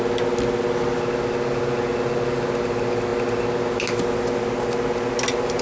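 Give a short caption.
Steady machine hum, like a running fan or motor, with a few light metal clicks of hand tools on the engine's valve adjusters.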